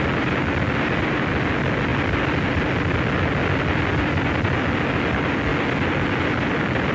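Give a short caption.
Harsh noise wall: a loud, dense wall of distorted noise that holds steady without a break or change, heavy in the lows and mids with little treble, and a few steady low tones buried in it.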